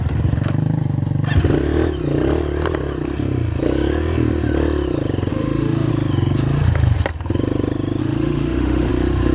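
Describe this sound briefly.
Honda CRF230 trail bike's single-cylinder four-stroke engine running on a rocky, rutted trail, its pitch and level rising and falling as the throttle is worked, with scattered knocks and clatter from the bike over the rocks.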